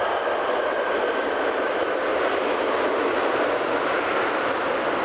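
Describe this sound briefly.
Boeing 737 airliner's jet engines: a loud, steady rush with a faint high whine as it lands and rolls out.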